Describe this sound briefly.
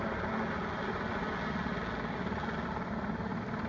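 Sikorsky S-61 heavy-lift helicopter flying over with a long line slung beneath it, its rotor and turbine engines running steadily and loudly throughout.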